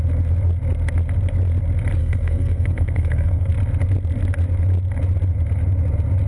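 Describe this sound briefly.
Bicycle rolling over a wooden boardwalk, heard through a seat-post-mounted action camera: a heavy, steady low rumble of frame and tyre vibration with many small irregular clicks and rattles as the tyres cross the plank joints.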